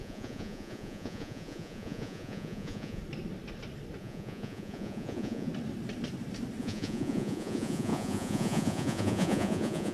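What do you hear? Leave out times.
Train running on jointed track: a steady rumble with the clickety-clack of wheels over rail joints.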